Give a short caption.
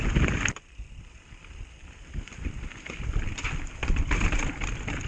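Mountain bike riding over a rocky dirt trail, heard from a rider-worn camera: a steady low rumble of tyres and air with frequent rattles and knocks as the bike hits rocks and roots.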